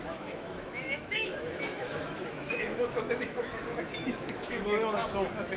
Tours, France - Place Plumereau atmosphere
Very noisy ambiance of the place Plumereau, where bars are completely full everywhere. Happy people, happy students, local concert and noisy festive ambience on a saturday evening.